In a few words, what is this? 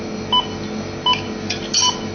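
heart monitor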